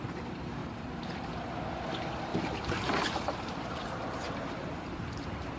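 Catfish being lifted out of a boat's live well: water splashing and handling noise, loudest between two and a half and three seconds in, over a steady background hiss with a few light clicks.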